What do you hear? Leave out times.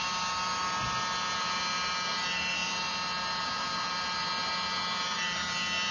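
Small electric motor of a paint-pouring spinner turning the canvas, giving a steady hum with a buzzing edge.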